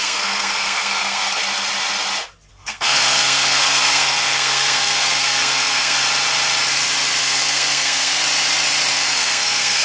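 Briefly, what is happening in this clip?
Electric hand blender with a chopper bowl running, mincing chicken fillet and onion into a paste.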